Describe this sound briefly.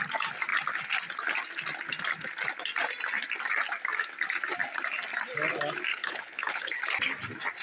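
Many schoolchildren clapping their hands in steady, continuous applause, with voices mixed in.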